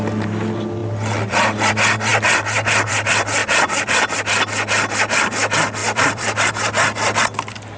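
Hand saw cutting through a branch with fast, even back-and-forth strokes, about three a second, starting a second or two in and stopping abruptly near the end.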